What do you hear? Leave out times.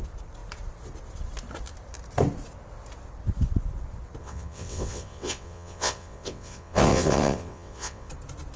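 Empty cardboard boxes being handled and pushed into a car's boot: irregular knocks, thuds and scraping of cardboard.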